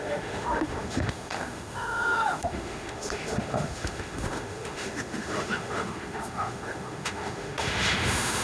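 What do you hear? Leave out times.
Cricket-ground ambience picked up by the broadcast.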